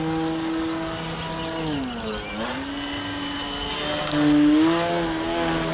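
Electric RC aerobatic plane's brushless motor and propeller whining with the throttle. The pitch rises at the start, drops about one and a half seconds in, climbs again just under a second later, and the whine is loudest about four and a half seconds in.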